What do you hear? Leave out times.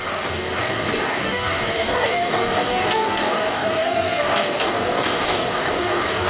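Japanese level-crossing warning bell dinging in a steady repeat while a red Keikyu electric local train pulls through the crossing.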